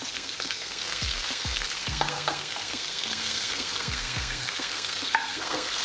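Chopped onion sizzling in hot oil with whole spices in a pan as it is sautéed, a steady hiss broken by scattered scrapes and knocks of the stirring spoon against the pan.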